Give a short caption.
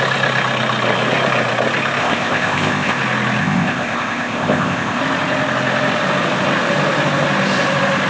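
Engine of a truck-mounted forklift running as the machine drives off across gravel, its pitch rising and falling with the throttle.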